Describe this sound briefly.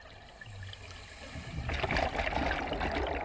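Scuba diver's exhaled breath bubbling out of the regulator, heard underwater.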